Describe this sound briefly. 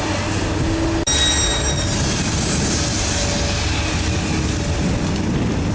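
Komatsu PC200 excavator's diesel engine running steadily under working load, a continuous low rumble with a steady whine on top.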